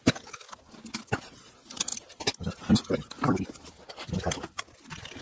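Irregular clicks, taps and short scrapes of hard plastic and metal engine parts being handled and worked loose during an intake teardown.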